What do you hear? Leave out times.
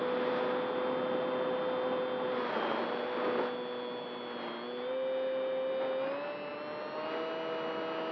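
Onboard sound of a radio-controlled model Spitfire's motor and propeller.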